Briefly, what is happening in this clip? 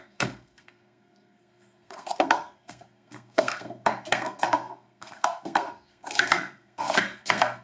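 Speed Stacks plastic cups clattering as they are stacked up and down into pyramids on a stacking mat.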